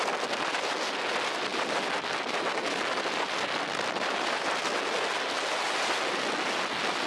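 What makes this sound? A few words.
wind noise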